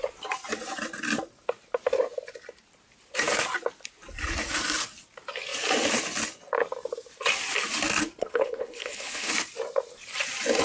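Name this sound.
berry comb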